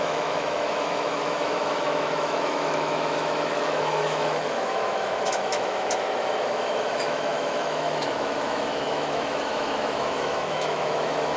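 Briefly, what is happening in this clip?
Farm tractor's diesel engine running steadily, heard from inside the cab as it drives across a tilled field.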